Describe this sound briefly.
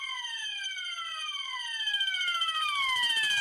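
A fire alarm system in full alarm, with several notification appliances sounding together: a horn repeating a falling sweep tone over and over, a steady high-pitched horn tone, and an electric fire bell ringing.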